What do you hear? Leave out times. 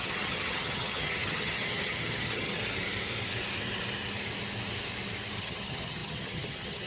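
Shrimp teppanyaki in sauce hitting a preheated cast-iron sizzling plate.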